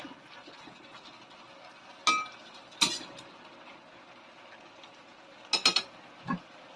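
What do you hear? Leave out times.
Metal spatula stirring and scraping in a stainless steel wok.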